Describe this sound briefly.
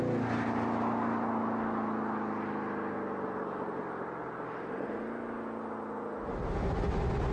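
Dodge Challenger SRT8's Hemi V8 through an MBRP performance exhaust, accelerating hard.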